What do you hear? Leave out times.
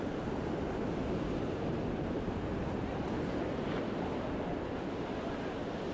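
Ocean surf washing in, with wind blowing across the microphone: a steady rushing noise with no clear breaks.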